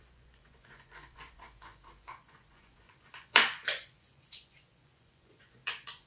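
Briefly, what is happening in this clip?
Small screwdriver clicking and scraping against screws and a red aluminium router enclosure as a circuit board is screwed in, with scattered taps and knocks of the case being handled.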